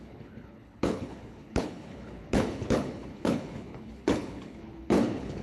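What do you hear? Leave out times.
Aerial fireworks shells bursting one after another, about ten sharp booms at uneven intervals, each trailing off in a short fading echo.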